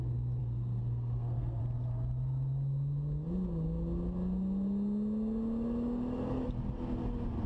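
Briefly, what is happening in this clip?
VW Golf 3's VR6 engine at full throttle, heard from inside the cabin, pulling hard through the gears.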